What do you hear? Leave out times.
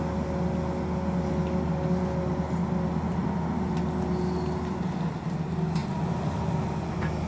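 Tata Hitachi tracked excavator's diesel engine running steadily under load while the bucket digs into rocky soil.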